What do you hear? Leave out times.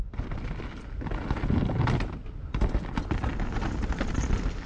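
A 2023 Norco Fluid full-suspension mountain bike on 29-inch Maxxis Assegai tyres riding fast down rough dirt singletrack. Tyre and trail noise rushes throughout, with a constant rattle of sharp knocks as the bike hits roots and rocks and several harder thuds along the way.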